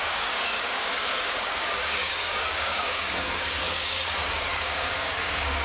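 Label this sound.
electric chainsaw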